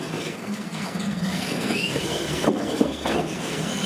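Two radio-controlled monster trucks racing on a hard floor: their electric motors and gearing whine high, the pitch rising and falling as they speed up and slow, with tyre scrub and a few light knocks.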